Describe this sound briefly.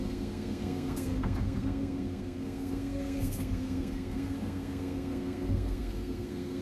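Excavator's diesel engine running steadily under work, heard from inside the operator's cab, with a few brief clicks.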